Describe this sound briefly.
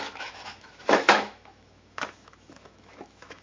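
Cardboard trading-card mini boxes being handled and cut open with a knife: irregular scrapes, taps and crinkling and tearing of the wrapping.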